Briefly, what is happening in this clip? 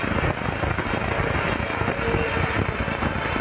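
Band sawmill cutting lengthwise through a red meranti log.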